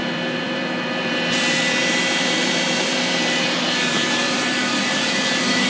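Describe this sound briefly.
Steady machinery hum with several fixed whining tones over it.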